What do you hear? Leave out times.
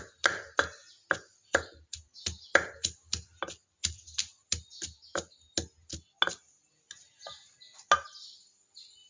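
Pestle pounding peeled garlic cloves in a clay mortar.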